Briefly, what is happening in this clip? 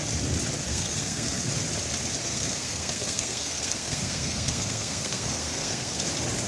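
Heavy rain pouring down in a thunderstorm, a steady dense hiss of downpour on the pool and patio. Low rumbles of thunder swell up a few times.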